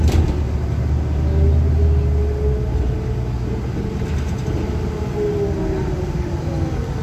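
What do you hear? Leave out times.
New Flyer D40LF diesel city bus heard from a passenger seat while it drives along.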